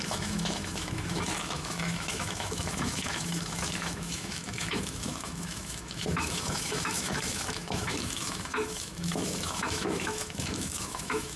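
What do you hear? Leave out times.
Wooden spoon stirring a thick mix of cooked lentils and fine bulgur in a stainless steel pot.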